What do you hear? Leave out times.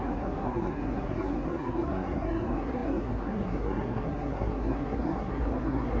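Steady cabin noise of a Boeing 737-900 in flight, heard from inside the passenger cabin: an even, low drone of jet engines and rushing air that does not change.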